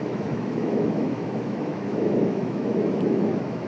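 Steady background rumble and hiss of a recorded interview room.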